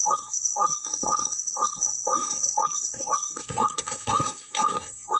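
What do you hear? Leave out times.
White-breasted waterhens calling. First several birds' calls overlap in a dense chorus.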